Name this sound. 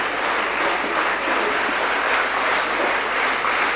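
audience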